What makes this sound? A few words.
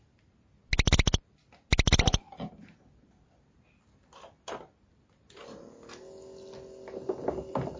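toy sink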